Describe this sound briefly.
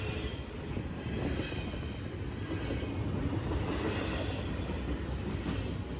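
Double-stack intermodal freight train's well cars rolling past close by: a steady, loud rumble and rattle of steel wheels on rail, with regularly repeating clacks as the wheels pass over the rail joints.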